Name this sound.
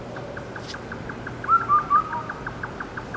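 bird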